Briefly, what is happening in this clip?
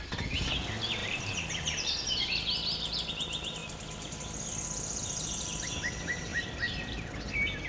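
Birds chirping and singing in short repeated phrases, with a steady vehicle engine sound running underneath them.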